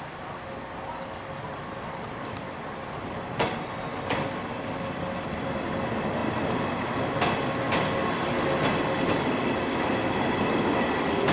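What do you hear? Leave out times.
JR 381 series electric limited express train moving past along the platform: wheels clicking over rail joints under a steady rumble, with a motor whine rising slowly in pitch as it gathers speed.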